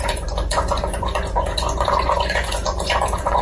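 Melted butter trickling and dripping from a tilted ceramic bowl into a saucepan, a thin irregular stream of small drips and splashes.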